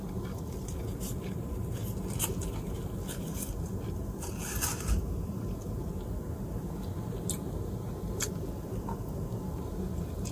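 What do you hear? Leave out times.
Close-up chewing of a person eating a sushi burrito.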